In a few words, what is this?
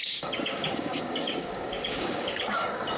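bird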